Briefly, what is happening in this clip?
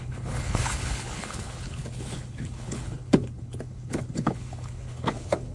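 Footsteps and handling noises at a van's open driver's door: a few scattered clicks and knocks.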